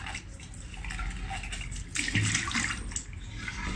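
Water splashing in a ceramic bathroom sink as a rubber enema bulb is rinsed and emptied, with a louder rush of water about halfway through.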